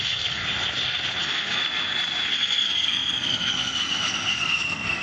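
Fairchild Republic A-10 Thunderbolt II's twin TF34 turbofan engines at takeoff power as the jet lifts off and passes by: a loud high whine over a jet rush, the whine dropping in pitch from about halfway through.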